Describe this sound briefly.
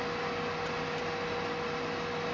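Fire appliance engines running steadily at a fire scene, a constant engine drone with a steady whine over it.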